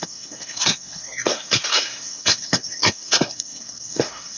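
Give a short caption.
Irregular, repeated strikes of a dodos, a long-poled chisel blade, chopping into the bases of oil palm fronds, with longer rustling scrapes now and then as fronds are cut. A steady high insect drone runs underneath.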